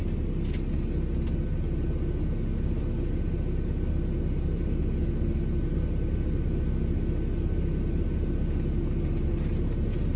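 Truck's diesel engine idling steadily, heard from inside the cab as an even low rumble, with a few sharp clicks near the end.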